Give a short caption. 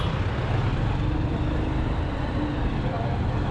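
Town street traffic noise: a steady low rumble of vehicle engines and tyres on the road.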